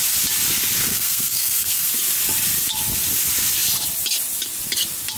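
Onion and spice masala sizzling steadily in a kadai, just wetted with a little water so the spices don't burn, while a spatula stirs and scrapes it. The sharp scrapes of the spatula on the pan come through more clearly near the end.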